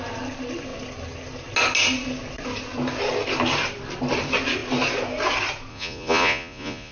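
Steel spatula stirring thick curry gravy in a steel pot: a sharp clank against the pot about one and a half seconds in, then irregular scraping and knocks on the metal as the gravy is stirred.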